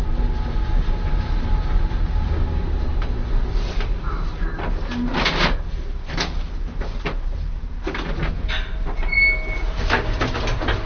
Schottenring, Wien, Austria - (198) Metro station elevator
Binaural recording of a metro station elevator ride.
Recorded with Soundman OKM + Sony D100
Österreich